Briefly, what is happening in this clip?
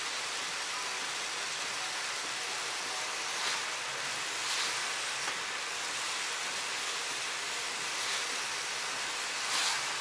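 Heavy rain on a car's windscreen and body, with tyres hissing on the wet road, heard from inside the cabin while driving: a steady hiss with a few brief swells.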